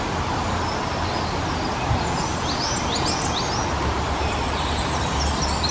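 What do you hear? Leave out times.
Several small songbirds singing and calling, quick repeated chirps and trills, over steady outdoor background noise.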